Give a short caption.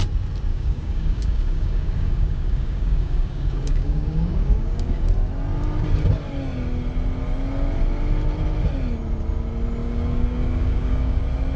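Lexus GS300's turbocharged 2JZ-GE straight-six heard from inside the cabin while driving, with steady road rumble. The engine note climbs as the car accelerates, falls away.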